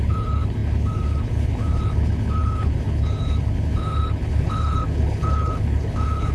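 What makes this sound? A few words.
reversing alarm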